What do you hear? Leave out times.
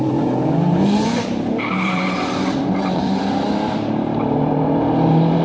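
Cars launching hard from a standing start with tyre squeal.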